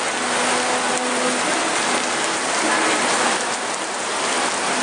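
Heavy rain pouring steadily onto a flooded street, a dense even hiss, with a car driving slowly through the standing floodwater.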